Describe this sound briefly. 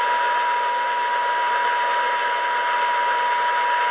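The speaker of a 1930 Philco Model 20 tuned-radio-frequency set plays a steady test tone over static hiss. This is a generator signal being received while the RF stages' trimmer capacitors are peaked for maximum signal during alignment. A few faint clicks come from the alignment tool on the trimmers.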